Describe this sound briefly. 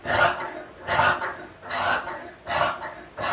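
Large steel tailor's shears cutting through fabric on a table.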